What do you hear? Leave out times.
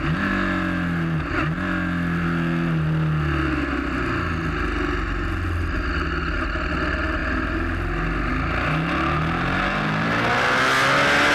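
KTM 1190 Adventure S's V-twin engine heard from on board while riding, its pitch rising and falling with the throttle and gear changes.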